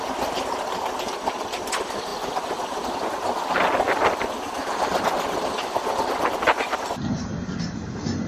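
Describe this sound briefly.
Freight train wagons rolling past on the track, their wheels clattering over the rail joints with a steady run of clicks.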